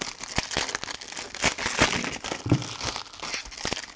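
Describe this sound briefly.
Foil wrappers of Panini Prizm trading-card packs crinkling and tearing as packs are opened.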